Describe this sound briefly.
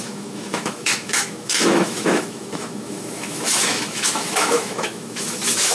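Plastic toy track pieces being handled and fitted together: a string of irregular clicks, knocks and light rattles, with a few sharper snaps.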